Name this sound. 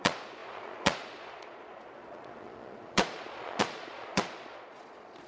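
rifle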